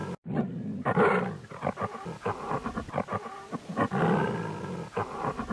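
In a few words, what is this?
lion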